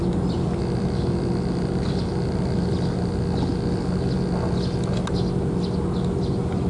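Outdoor ambience: a steady low hum, with faint short high chirps and a thin high tone held for a few seconds. A single sharp click about five seconds in.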